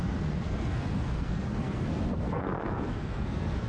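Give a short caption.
Airflow buffeting the camera's microphone in flight: a loud, steady, deep rushing of wind noise.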